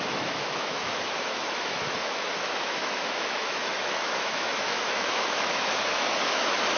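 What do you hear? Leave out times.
Ocean surf washing and breaking in shallow water.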